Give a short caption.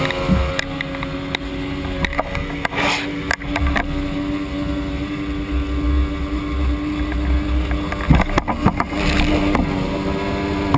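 Yamaha outboard motor running hard at close range, its pitch rising and falling as throttle and load change, over the hiss of the prop wash and spray. A few sharp thumps cut through.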